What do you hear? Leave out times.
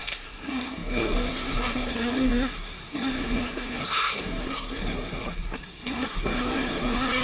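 KTM dirt bike engine being ridden hard, revving up and dropping back again and again as the throttle is opened and chopped. A few sharp knocks from bumps come through.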